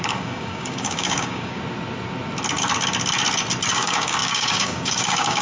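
A wood lathe running, with a hand-held turning tool cutting the spinning wood spindle: two short scrapes at first, then long rough scraping cuts from a little under halfway through, with a short pause near the end.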